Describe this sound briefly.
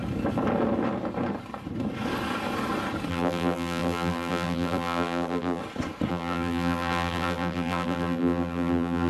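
Wind rushing over the microphone mixed with skis hissing and scraping over groomed snow during a fast downhill run.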